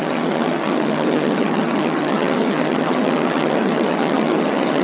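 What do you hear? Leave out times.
A steady, loud rushing noise, even and unbroken.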